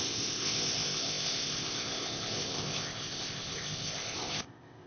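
Tap water from a sink spray faucet pouring into a stainless steel pot as raw pork tail pieces are washed by hand: a steady hiss of water that cuts off suddenly about four and a half seconds in.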